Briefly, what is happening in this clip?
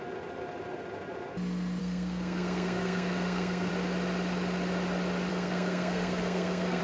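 Thunder Laser BOLT RF CO2 laser engraver running through an engrave on cast acrylic.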